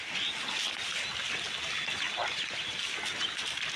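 Pigs rooting through a heap of plastic rubbish and dry leaves, their snouts rustling and crinkling the trash in irregular crackles, with pig grunts among it.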